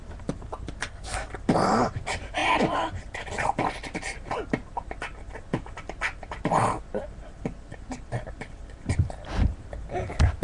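Beatboxing: an irregular run of mouth clicks and short vocal bursts, with several deep kick-drum thumps near the end.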